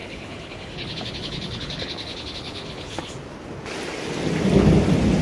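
A faint, high, rapidly pulsing animal trill. About three and a half seconds in it gives way to the louder, steady rush of muddy rainwater runoff flowing down a small channel.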